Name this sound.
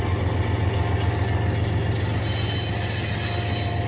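freight train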